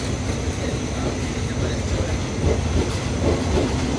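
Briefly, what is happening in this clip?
Thai passenger train's carriages rolling past the platform as the train pulls out of the station: a steady low rumble with wheels clicking over the rail joints.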